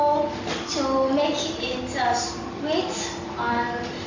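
Speech only: a girl talking, her words not made out.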